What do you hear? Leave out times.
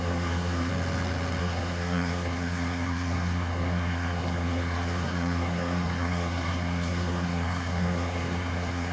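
Bruce SGV-300 hydraulic vibratory pile hammer (34 kg·m eccentric moment) running steadily as it vibrates a steel sheet pile into the ground: a loud, unchanging low hum with a mechanical drone above it.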